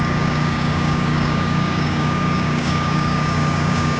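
Steady low hum of a vehicle engine running, with a faint steady high whine over it and no distinct events.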